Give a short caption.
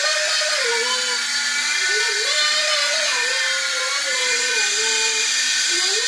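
Small remote-control electric toy helicopter in flight: its electric motor and rotors give a steady high whine whose pitch wavers up and down.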